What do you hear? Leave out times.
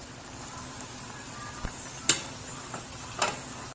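Meatball and potato stew boiling in a pot: a steady bubbling sizzle.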